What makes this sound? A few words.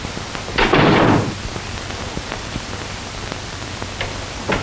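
door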